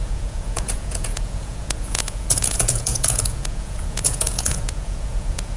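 Typing on a computer keyboard: irregular key clicks in short runs, busiest in the middle and sparser near the end.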